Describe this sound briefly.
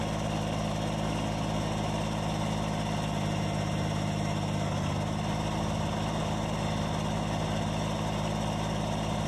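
Kubota BX25D compact tractor's three-cylinder diesel engine running steadily while the backhoe is operated, its note shifting slightly a few times.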